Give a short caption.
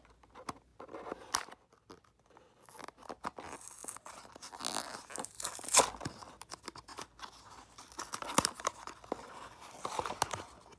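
Small cardboard toy-car box being torn open by hand. Scattered taps and scrapes of handling come first.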